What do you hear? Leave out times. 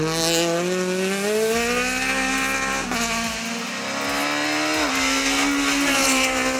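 Citroën C2 Super 1600's naturally aspirated 1.6-litre four-cylinder engine at full throttle on a hillclimb, revs rising sharply through each gear and dropping at every shift and when braking for the bends. Tyres squeal briefly as the car slides through a tight hairpin.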